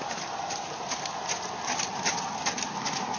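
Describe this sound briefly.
Hoofbeats of a sorrel Quarter Horse gelding moving under saddle over packed snow and ice: a run of sharp, irregular clicks.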